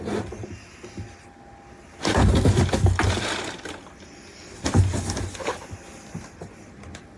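A cat scrabbling and scraping on a cardboard box: a sudden crackly burst of scratching about two seconds in, the loudest part, then a shorter one about four and a half seconds in.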